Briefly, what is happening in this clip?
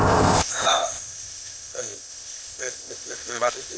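Crickets chirping with a steady high trill.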